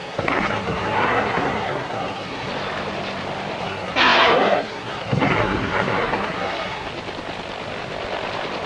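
Steady helicopter engine and rotor drone with a short loud blast about three and a half seconds in and another about a second later, the sound of armed-helicopter fire striking the ground.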